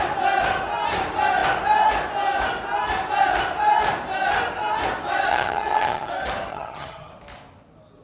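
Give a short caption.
A crowd of men chanting together while beating their chests with open hands in matam, the strikes keeping a steady, fast rhythm under the massed voices.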